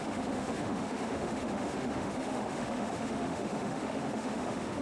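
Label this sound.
steam locomotive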